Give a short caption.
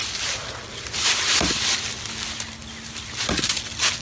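An axe chopping into a tree trunk.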